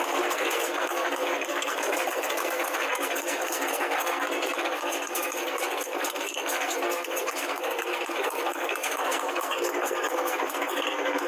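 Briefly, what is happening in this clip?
Hand hammer working red-hot steel rebar on a steel anvil, amid a dense, steady clatter of small ticks.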